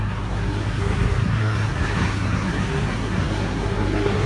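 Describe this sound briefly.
Road traffic noise: a steady rumble of passing engines whose pitch drifts as vehicles come and go, with no sharp knocks or clicks.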